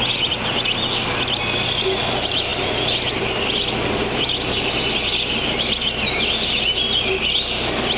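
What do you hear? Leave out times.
Chorus of small songbirds around the nest tree: many overlapping high chirps and short songs, continuous and fairly even in level.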